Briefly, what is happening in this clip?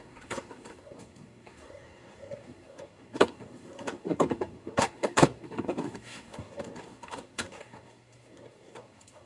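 Irregular sharp clicks and knocks of sheet metal as a window air conditioner's control-panel bracket is handled and fitted back into place, with light scraping between.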